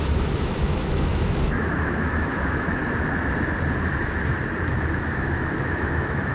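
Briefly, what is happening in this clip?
Waterfall and mountain stream rushing in a steady, even roar.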